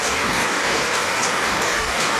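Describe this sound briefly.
Steady, gentle rain falling: an even hiss with fine scattered drop ticks.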